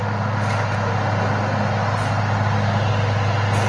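Caterpillar 12G motor grader's diesel engine running steadily as the machine moves forward, growing slowly louder as it comes closer.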